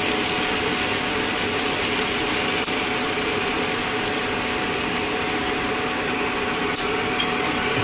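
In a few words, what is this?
ladle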